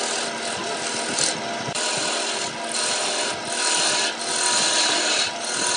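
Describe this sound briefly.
Turning tool cutting into pale wood spinning on a wood lathe: a continuous rough scraping as shavings peel off, uneven from moment to moment. Underneath it runs the running lathe's steady whine.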